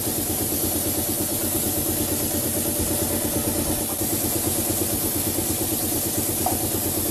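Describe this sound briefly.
Steady machine hum under a strong hiss, from the wall painting machine's hose-fed spray gun and its drive at work.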